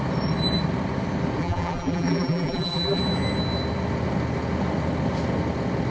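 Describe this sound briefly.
Cabin sound of a 1999 NovaBus RTS transit bus, its Cummins ISC diesel engine and ZF automatic transmission running steadily.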